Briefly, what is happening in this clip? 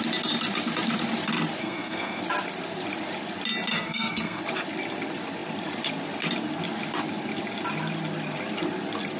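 Cooking utensils and pots clinking and knocking: a dozen or so sharp, scattered metal knocks over a steady low background noise.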